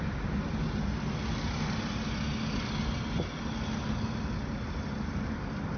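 Steady low rumble of engine and road noise inside a moving car's cabin, with a single short knock about three seconds in.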